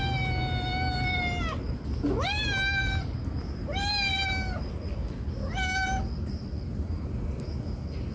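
A cat meows four times: first a long, slightly falling call, then one that swoops up from low, then a shorter one, and last a brief chirp-like meow about six seconds in.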